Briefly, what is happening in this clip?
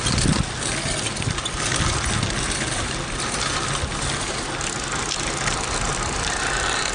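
Soviet KhVZ Start Shosse road bicycle riding on asphalt: steady tyre and rolling noise picked up by a camera mounted on the bike.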